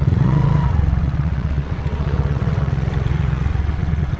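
Motor scooter engine idling with a steady, rapid low pulsing.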